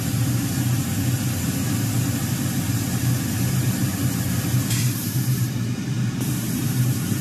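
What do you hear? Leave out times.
Paint spray gun hissing steadily as it coats the petals, with a few brief breaks in the spray, over a constant low hum.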